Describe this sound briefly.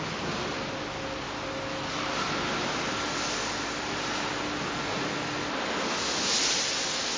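ITEC industrial cabinet washer running a wash cycle: water jets spraying wire racks inside, a steady hiss over a faint machine hum.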